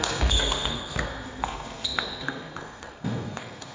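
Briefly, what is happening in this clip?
Table tennis rally: a celluloid ball clicking off bats and the table many times in quick, uneven succession, echoing in a large sports hall.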